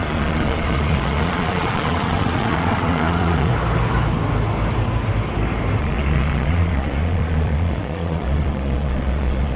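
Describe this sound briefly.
Old cars' engines running with a steady low rumble as they pass.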